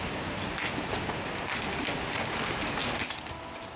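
Steady outdoor background noise with a few light clicks or taps, the clearest about a second and one and a half seconds in.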